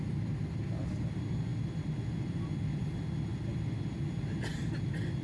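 Steady low rumble inside a jet airliner's cabin as it taxis, with two short clicks near the end.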